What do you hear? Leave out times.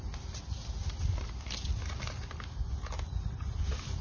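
Scattered light clicks and handling noise from a clear plastic seed-storage case and paper seed packets being handled, over a low steady rumble.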